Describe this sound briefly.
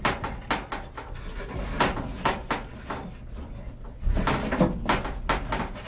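Hands working metal hardware onto an inverter's DC terminal: irregular clicking and rubbing of cable lugs, washers and a nut being lined up and threaded on, in bursts.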